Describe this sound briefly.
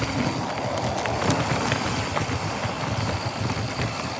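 Mountain bike riding down a dry dirt trail: knobby tyres rolling over dirt and leaves, with frequent rattles and knocks from the bike over bumps.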